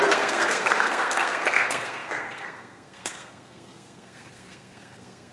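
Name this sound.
applause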